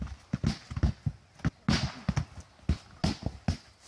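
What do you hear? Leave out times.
Foam boffer swords striking shields and one another in a group melee.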